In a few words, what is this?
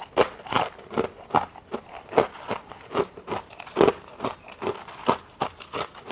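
ice chewing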